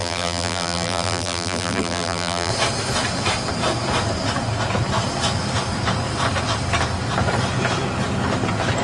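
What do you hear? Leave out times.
15-inch-gauge miniature steam locomotive getting under way: a loud, steady hiss of escaping steam.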